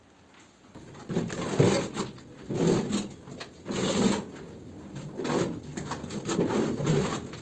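Rough rubbing and scraping strokes, roughly one a second, starting about half a second in, as wads of plaster-soaked fibre are worked against a gypsum ceiling by hand.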